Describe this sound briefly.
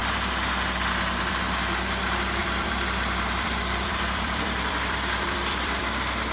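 Caterpillar D7G bulldozer's six-cylinder diesel engine idling steadily.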